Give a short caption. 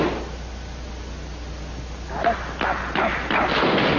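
Male folk dancers stamping their boots in unison on a stage.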